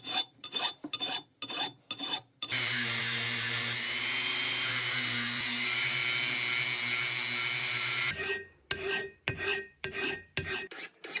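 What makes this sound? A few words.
file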